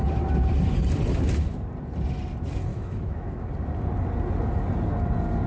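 Engine and road noise heard inside a moving city bus: a steady low rumble that swells louder for a moment about a second in, then eases.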